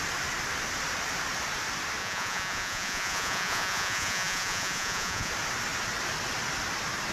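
Typhoon wind and heavy rain making a steady rushing noise, with a brief low thump about five seconds in.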